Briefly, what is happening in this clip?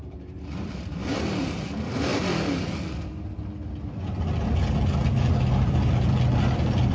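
Vintage drag cars' engines at the starting line.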